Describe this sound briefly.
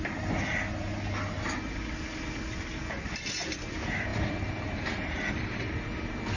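Automatic wire-bending machine running, drawing steel wire through its row of straightening rollers and bending it into rings.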